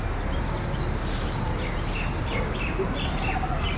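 Outdoor ambience of a steady, high-pitched insect drone, with short chirps repeating several times a second over it.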